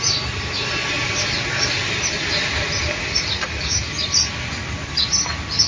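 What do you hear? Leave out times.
Wild birds chirping: many short, high chirps repeating over a low steady rumble.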